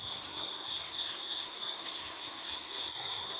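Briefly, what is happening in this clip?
Chorus of crickets and other insects: a steady pulsing trill with higher continuous insect drone, broken by a few short high chirps.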